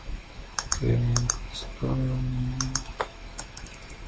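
Light clicks of keys being tapped on a computer keyboard, about ten in small clusters. They come around a man's spoken "okay" and a held hum.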